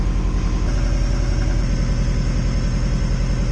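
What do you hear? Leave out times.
Subaru EJ20 2.0 L turbo flat-four engine idling steadily at a raised cold-start idle of about 1,300 rpm, running on freshly changed oil. Its tone shifts abruptly a few times.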